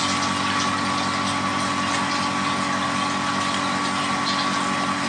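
A steady mechanical hum with a constant higher tone, and faint scattered ticks over it.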